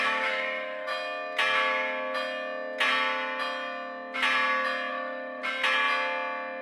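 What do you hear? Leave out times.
Three church bells cast in Gescher, struck in place by hammers rather than swung, ringing together.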